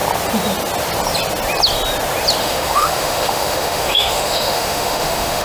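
Scattered short bird chirps, each sliding up or down in pitch, over a steady quiet background hiss; the loudest chirps come a couple of seconds in and again about four seconds in.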